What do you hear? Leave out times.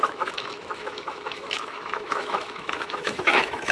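Mountain bike rolling over a rough forest track: a continuous rattling clatter of tyres and frame, with a few louder jolts.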